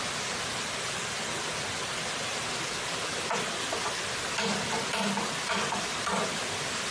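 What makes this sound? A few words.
knife on bamboo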